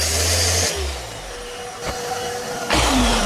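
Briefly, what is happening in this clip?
Plunge track saw running on its guide rail with a dust extractor hose attached, plunge-cutting into a lightweight plywood panel.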